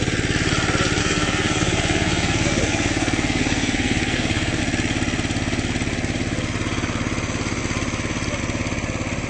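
A small engine running steadily with a fast, even beat, fading slightly toward the end.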